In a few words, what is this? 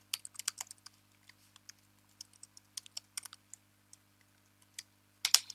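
keyboard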